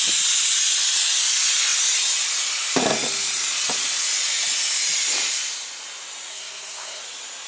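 Compressed air hissing steadily out of a Mercedes-Benz Actros truck's air brake system as its pressure is bled off before the air dryer cartridge is changed; the hiss dies away about five and a half seconds in. A short metallic knock about two and a half seconds in.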